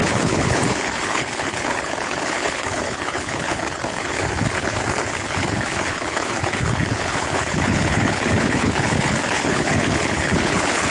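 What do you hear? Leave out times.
Steady rain falling on a pond and the wet grass of its bank.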